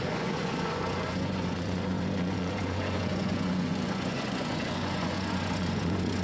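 Gasoline-engine vibratory plate compactor running steadily, tamping down a fresh hot-mix asphalt pothole patch.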